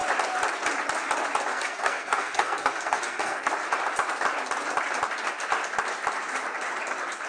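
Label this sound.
applause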